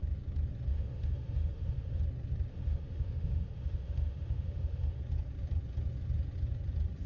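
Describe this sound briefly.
Farm tractor engine running steadily with a low rumble as it drives up onto a trailer's ramps.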